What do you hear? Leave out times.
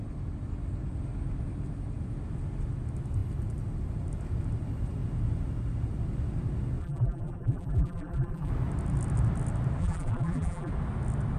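Steady low rumble of a Scania truck's engine and tyres at motorway speed, heard from inside the cab.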